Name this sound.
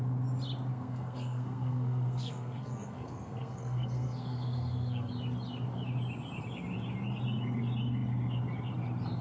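songbird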